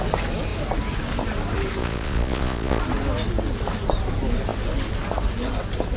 marktambience osnarbrück, katharinenkirche
project: social ambiences/ listen to the people - in & outdoor nearfield recordings
katharinenkirche, markt